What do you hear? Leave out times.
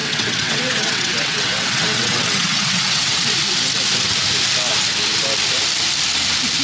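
Model freight train rolling past on the layout: steady wheel-on-rail noise that grows louder as the cars draw near.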